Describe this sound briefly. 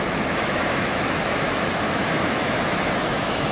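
Creek rapids rushing and churning over large boulders: a steady, full roar of white water.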